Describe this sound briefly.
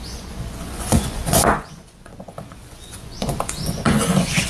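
Kitchen knife cutting a white Korean radish into chunks on a wooden cutting board.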